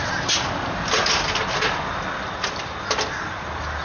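A few short, sharp knocks and clatters of items being picked up and set down on a cluttered garage workbench, the three loudest in the first two seconds.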